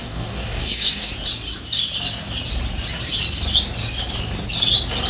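A caged flock of Gouldian finches chirping, many short high calls overlapping, with a louder flurry about half a second in.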